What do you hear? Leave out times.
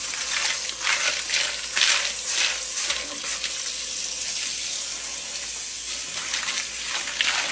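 A few light taps.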